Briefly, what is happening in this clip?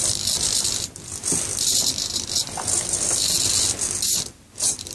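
Small hobby servos of a homemade FPV camera pan-and-tilt mount whirring faintly in stop-start bursts as they swing the camera.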